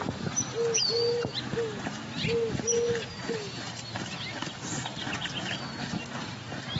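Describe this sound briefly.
Horse cantering under a rider on arena sand.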